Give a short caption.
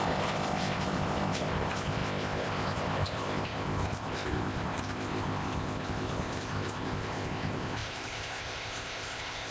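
Steady, loud rush of muddy floodwater and heavy rain, a continuous noise without pauses.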